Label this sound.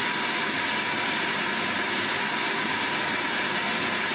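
loudspeaker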